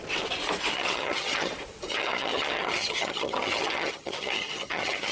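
Thin flat spruce slats clattering and scraping against each other and the wooden rack as they are pulled out of a stack: a quick run of knocks with longer sliding rubs in between.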